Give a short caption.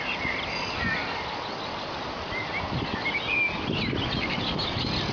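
Small birds chirping and twittering in the background, many short quick calls overlapping, with a few soft low thumps scattered through.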